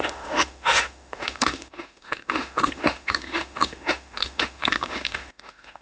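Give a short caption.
Close-up chewing of raw honeycomb: dense clicking and crunching mouth sounds in several long runs, broken by short pauses between bites.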